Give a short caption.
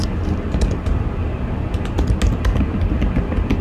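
Typing on a computer keyboard.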